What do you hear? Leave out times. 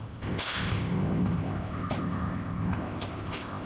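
Hand glass cutter scoring sheets of glass: a few short scratchy strokes, with sharp clicks and knocks of glass and tools on the table.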